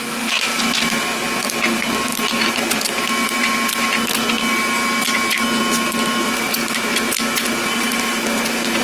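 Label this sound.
crab shell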